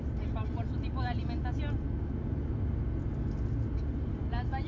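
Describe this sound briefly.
Steady low road and engine rumble of a moving vehicle, heard from inside the cabin, with a woman's voice talking over it in stretches.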